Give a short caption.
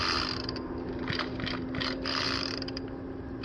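Four-stroke brush cutter being pull-started.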